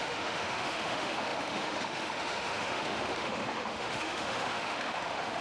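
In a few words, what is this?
passenger train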